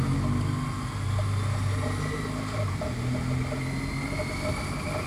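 Motorcycle engine running under way, its note shifting a few times, with a faint whine that climbs slowly in pitch in the second half.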